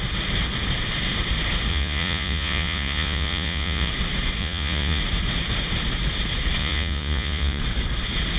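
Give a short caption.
Motorcycle riding at freeway speed, heard from a helmet-mounted camera: steady wind rush on the microphone over the engine and road noise.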